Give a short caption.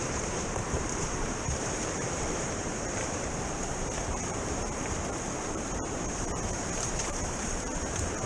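Fast river water rushing over riffles around a kayak, a steady wash, with occasional short splashes and knocks from the paddle strokes.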